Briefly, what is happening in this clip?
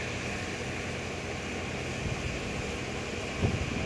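Steady low hum under a constant outdoor hiss.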